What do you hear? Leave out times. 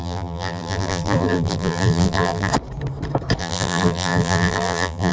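Ceramic kitchen knife slicing green onions on a wooden cutting board: a run of irregular crisp chops, each stroke a short click as the blade cuts through the stalks and taps the board.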